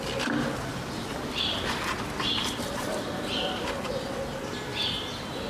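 A single sharp knock just under half a second in, as hands work a toothed timing belt onto the engine's camshaft pulleys. A bird chirps short, repeated notes about once a second.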